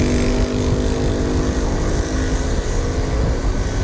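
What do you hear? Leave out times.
Road traffic heard from a moving bicycle over a steady low rumble of wind and road noise.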